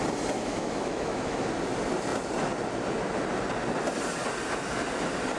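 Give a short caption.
R-32 subway train pulling out of an underground station, its running noise steady and loud as the cars move past and gather speed.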